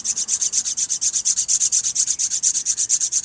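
Diamond-coated nail file rubbed quickly back and forth along the edge of a carbide lathe cutting bit, a fast, even scraping of many short strokes a second as the cutting edge is honed sharp.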